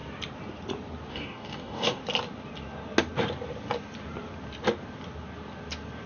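A person chewing a mouthful of boiled scallop, with a scatter of short, sharp mouth clicks and smacks, busiest in the middle.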